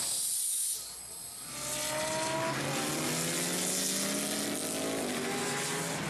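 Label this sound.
race car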